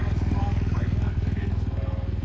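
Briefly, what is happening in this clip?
BMW R 1200 GS Adventure's boxer twin engine idling steadily.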